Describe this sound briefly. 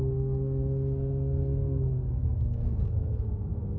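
Car engine and road rumble heard from inside the cabin while driving.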